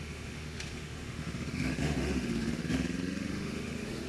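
Motorcycle engines idling; about two seconds in, one is revved and pulls away, its engine note rising as it accelerates.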